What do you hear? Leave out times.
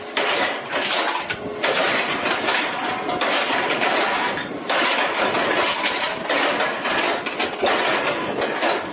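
Hopper-fed can crusher built on a flywheel rack-and-pinion log-splitter drive, running and crushing a whole load of aluminium cans: a continuous metallic clatter of cans being struck and flattened in quick, irregular succession.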